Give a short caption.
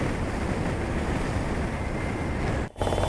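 Loud, steady rush of wind and road noise with a deep rumble from a vehicle travelling fast on a concrete highway.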